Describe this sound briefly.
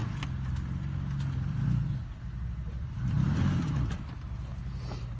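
Side-by-side UTV engine running at low revs as the machine crawls over rock ledges, swelling with several short bursts of throttle.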